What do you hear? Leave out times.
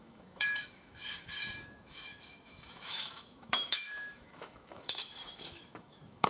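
Steel training swords and steel bucklers clashing in sword-and-buckler sparring: several flurries of sharp metallic clangs, some with a brief ring.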